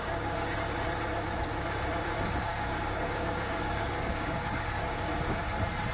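Tractor engine running steadily at a constant speed while driving an irrigation water pump, the pump under pressure.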